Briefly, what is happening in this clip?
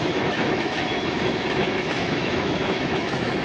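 Union Pacific freight train passing close by.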